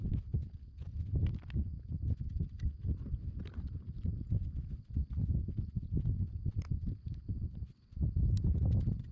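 Hand trowel digging into mulched garden soil as seedlings are planted: an irregular run of soft thuds, scrapes and rustles, with a few sharper clicks.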